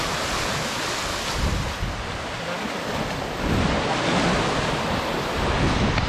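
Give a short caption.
Sea waves breaking and washing over shoreline rocks, with wind buffeting the microphone.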